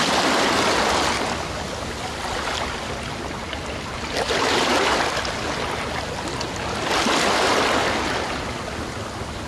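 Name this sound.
waterfall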